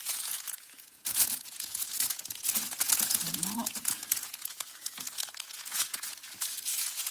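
Small self-seal plastic bags full of square diamond-painting drills crinkling and rustling as they are handled and squeezed. The crackle is irregular, with a brief lull about half a second in.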